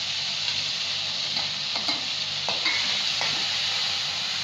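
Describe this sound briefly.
Chopped tomatoes sizzling in hot oil in a kadhai, with a steady hiss.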